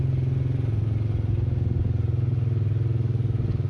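Single-cylinder four-stroke engine of a Supra Fit 110cc reverse trike running steadily under way at an even engine speed, a constant low hum without revving.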